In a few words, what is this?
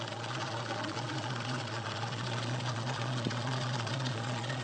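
aquarium pump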